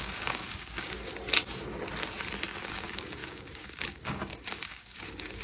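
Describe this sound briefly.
Hands crushing and crumbling dyed gym chalk, lumps breaking between the fingers into powder: an irregular, gritty crunching and crackling with powdery rustling and many small sharp snaps.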